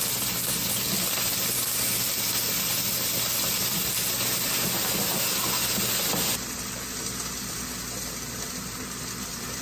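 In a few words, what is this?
frying pan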